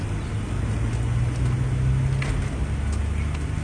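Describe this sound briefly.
Steady low rumble of road traffic, with a few light clicks now and then.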